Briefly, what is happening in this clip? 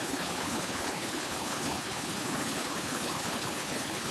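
Monsoon-swollen river water rushing steadily over and between boulders below Dudhsagar Falls, a constant even rush of white water with no breaks.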